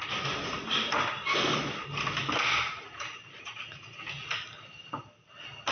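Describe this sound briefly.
A series of sharp knocks and thumps, irregularly spaced, the kind made by handling a door and things around it.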